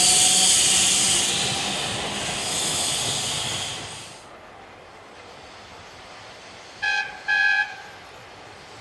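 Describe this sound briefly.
Adelaide H type tram running round a curve.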